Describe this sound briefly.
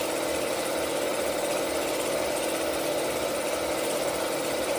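16mm film projector running, a steady mechanical whir with a fast, even ticking of the film transport.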